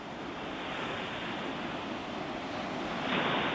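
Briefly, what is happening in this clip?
Ocean surf: a continuous rush of churning, foaming seawater.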